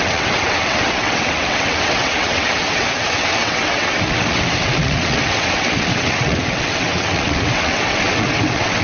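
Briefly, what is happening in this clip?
Heavy rain pouring steadily onto tarpaulins and corrugated tin roofs and splashing into a flooded lane, a dense continuous hiss.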